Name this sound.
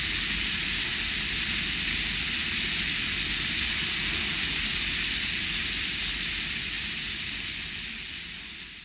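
noise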